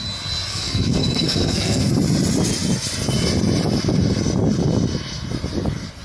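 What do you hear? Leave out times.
Aero L-39 Albatros jet trainer's single turbofan engine passing low overhead.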